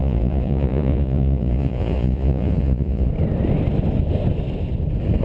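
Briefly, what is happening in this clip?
Wind buffeting the action camera's microphone during a ski descent, mixed with skis sliding over groomed snow: a steady, dense low noise.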